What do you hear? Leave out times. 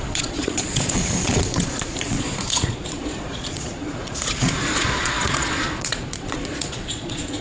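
A small candy wrapper crinkling and crackling in fingers as it is picked open: scattered soft ticks.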